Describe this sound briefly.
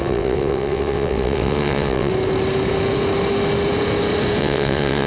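Superbike engine at speed on a racetrack, heard onboard.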